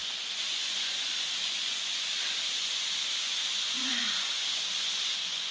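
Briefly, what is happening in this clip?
Waterfall pouring down a rock face into a pool.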